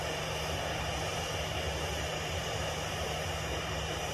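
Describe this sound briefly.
Boeing 737-800's twin turbofan jet engines running at low thrust as the airliner sits on the runway before takeoff: a steady jet whine over a low hum and rushing noise.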